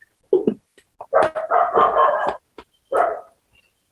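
A dog barking: short barks about half a second in and near the end, with a longer run of barking around the middle.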